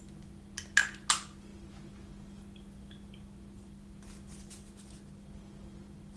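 Two quick spritzes of a perfume atomizer about a second in, just after a small click, followed by a few faint handling clicks. A steady low hum runs underneath.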